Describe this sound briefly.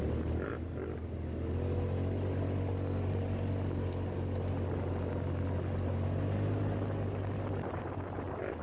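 Off-road vehicle engine running at a steady, low pace while driving on a muddy dirt road, with tyre and wind noise.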